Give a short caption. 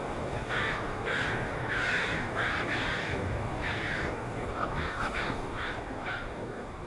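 Crows cawing faintly: a few harsh calls early.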